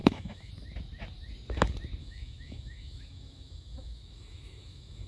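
A bird calls a quick string of short rising chirps, about three to four a second, over a steady high insect drone. Two sharp knocks stand out, one near the start and one about one and a half seconds in.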